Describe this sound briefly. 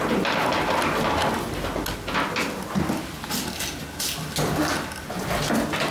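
Bengal kittens scrambling and clawing over a carpeted sisal cat scratcher: scattered scratching, rustling and soft knocks.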